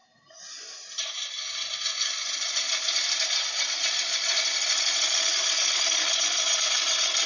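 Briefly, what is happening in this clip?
A turning gouge cutting the rim of a natural-edge bowl of freshly harvested green cedar spinning on a wood lathe. The steady hissing cut.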